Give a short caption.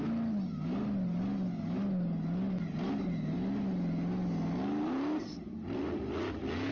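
Formula Offroad hill-climb car's engine revving at full throttle on a steep sand slope, its pitch wavering rapidly up and down. It cuts out briefly several times.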